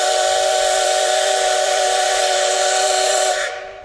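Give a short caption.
Steam whistle of the C58 363 steam locomotive sounding one long blast, a chord of several tones together.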